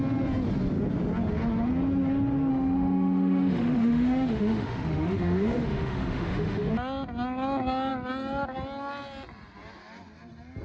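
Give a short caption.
Two-stroke snowmobile engines revving hard, their pitch climbing and falling with the throttle.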